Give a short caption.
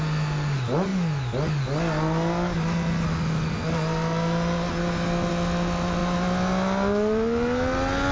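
Triumph Daytona 675R's three-cylinder engine through a Scorpion exhaust, pulling away and accelerating hard. Its pitch climbs in long rising sweeps, drops back, and climbs again.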